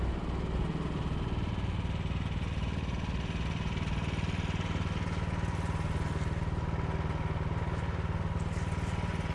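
Gas snowblower engine running steadily at a constant speed.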